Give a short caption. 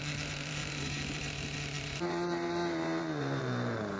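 Radio-control model aircraft engines.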